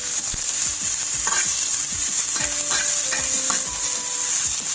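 Small prawns sizzling as they roast in a hot pan. A spatula stirs them, scraping and tapping against the pan many times.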